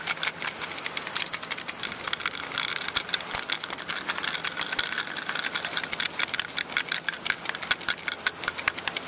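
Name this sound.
rattling jar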